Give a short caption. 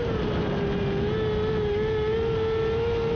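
Micro sprint car's 600cc motorcycle engine running hard on board during dirt-track laps. The engine pitch climbs slowly down each straight.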